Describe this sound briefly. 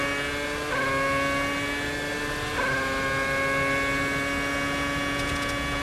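A 2010 BMW Sauber Formula One car's 2.4-litre Ferrari V8 heard from the onboard camera at high revs. The engine note climbs slowly.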